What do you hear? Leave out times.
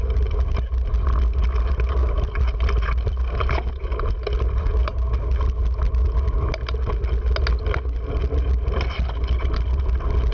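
Wind and trail noise on a mountain bike rider's action camera: a loud, steady low rumble with frequent sharp clicks and rattles as the bike rolls over rough dirt and rocks.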